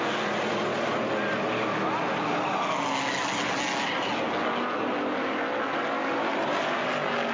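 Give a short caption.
A pack of street stock race cars running at speed around an oval track, their engine notes rising and falling as they come through the turns and pass.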